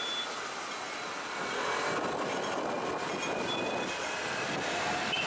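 Double-decker electric tram running along street tracks, heard on board: a steady rumble of wheels on rail that grows louder about two seconds in, with a faint high whine at times.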